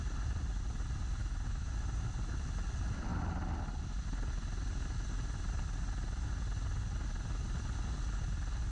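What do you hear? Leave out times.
Le Rhône 80 hp rotary engine of a Fokker Dr.I running steadily on the ground, heard from the open cockpit.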